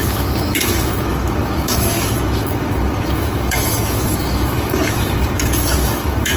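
Metal spatula stirring chicken pieces in a stainless steel pan, clinking sharply against the metal about half a dozen times, over the steady noise of the chicken simmering in its soy sauce and a low rumble.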